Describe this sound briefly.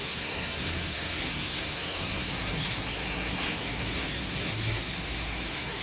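Canister shop vacuum running steadily.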